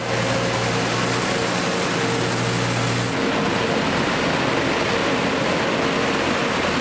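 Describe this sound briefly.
Street-cleaning trucks running along a cobbled street: steady engine tones under a loud, even rushing noise.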